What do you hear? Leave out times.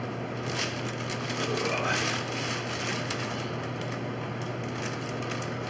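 Paper protective sheeting crinkling, with scattered light knocks and clicks, as a person climbs onto and shifts across a covered wooden boat bench. A steady low hum runs underneath.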